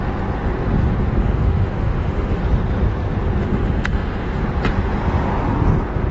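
Wind buffeting the microphone and tyre rumble from a bicycle riding along a street, a gusty low noise throughout. Two short sharp clicks come about a second apart midway.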